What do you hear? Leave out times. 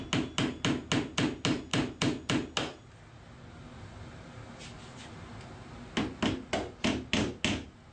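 Claw hammer tapping on a door's spring hinge: a single knock.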